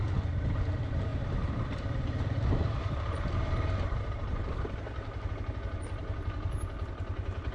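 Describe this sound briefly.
Motorcycle engine running at low speed on a rough gravel descent.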